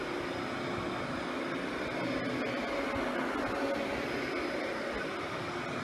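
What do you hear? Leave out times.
Dyson DC14 Animal upright vacuum running on carpet, its 12-amp motor giving a steady whine with the brush roll engaged as it is pushed and pulled.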